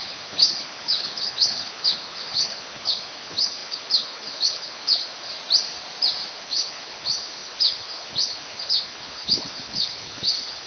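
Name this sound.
bird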